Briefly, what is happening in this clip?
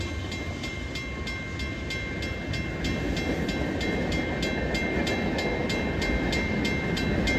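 Union Pacific mixed freight train rolling past fast.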